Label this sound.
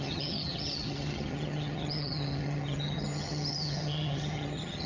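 bird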